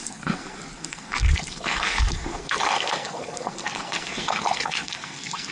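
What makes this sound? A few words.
water splashing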